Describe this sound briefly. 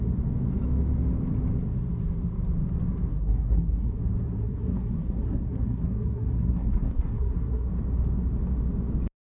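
Scania truck's diesel engine heard from inside the cab, pulling away and running up and down through the gears.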